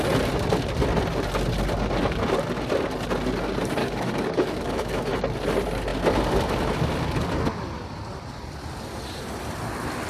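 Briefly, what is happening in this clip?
Heavy rain hitting a car's roof and windshield, heard from inside the car as a dense rush of drops.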